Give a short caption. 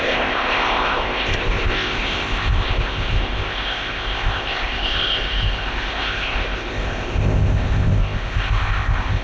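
Boeing 777-300ER's GE90-115B turbofan engines running as the airliner comes in to land: loud, steady jet noise with a whine that slowly falls in pitch as the aircraft passes.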